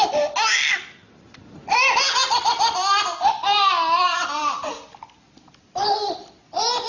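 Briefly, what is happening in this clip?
A baby laughing hard in five or so high-pitched fits, each a string of quick laughs, with short pauses between them.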